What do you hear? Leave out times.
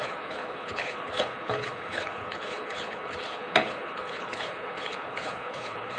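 Flat spatula scraping and stirring lumps of jaggery melting in ghee in a non-stick pan, in repeated short strokes.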